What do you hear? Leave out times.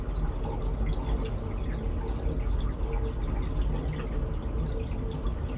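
Water trickling and dripping steadily in a reef aquarium's circulation, over a low steady hum.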